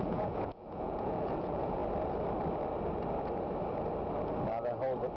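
Steady engine and tyre noise inside a Land Rover Discovery's cabin as it drives on a snowy road, dipping briefly about half a second in. Voices and laughter come in near the end.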